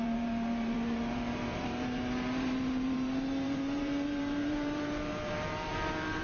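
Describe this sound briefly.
Mk3 Ford Capri race car's engine heard from inside the cockpit under hard acceleration, its pitch climbing steadily through the gears.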